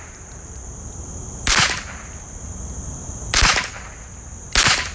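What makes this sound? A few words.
rifle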